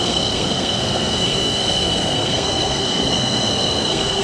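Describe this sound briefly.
JF-17 Thunder's Klimov RD-93 turbofan running on the ground at idle: a loud, steady high-pitched whine.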